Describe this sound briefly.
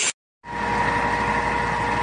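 An angle grinder grinds a steel bar clamped in a vise, with two short dips in pressure. After an abrupt cut, a belt grinder runs with a steady hum and whine. The high hiss of steel pressed against the belt comes and goes in passes, breaking off briefly between them.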